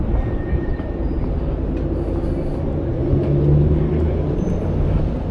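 A train running: a steady low rumble with a droning hum that swells and fades.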